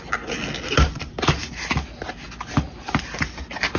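Small cardboard product box being opened by hand: the sleeve and inner tray sliding and scraping, with a run of short taps and clicks and one sharp knock about a second in.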